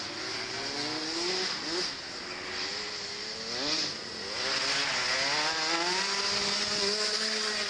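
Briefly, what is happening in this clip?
Two go-kart engines revving, their pitch repeatedly rising and falling as the karts slide and accelerate around the track.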